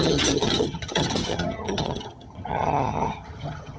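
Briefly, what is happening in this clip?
Indistinct talk in a small fishing boat, with scattered sharp clicks and knocks from handling rods, line and a landed fish.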